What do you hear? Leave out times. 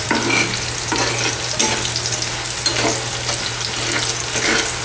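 Chopped hog plum and green chillies sizzling steadily in oil in a frying pan, with a spatula scraping and stirring them.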